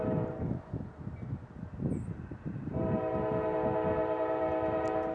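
Multi-chime air horn of the lead GE ES40DC diesel locomotive sounding two long blasts: the first cuts off about half a second in, the second starts about two and a half seconds in and stops just before the end. A low rumble from the approaching train runs underneath.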